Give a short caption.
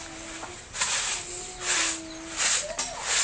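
Puppies whining faintly in drawn-out, slightly wavering tones, with soft scuffling and mouthing noises as they crowd around a hand.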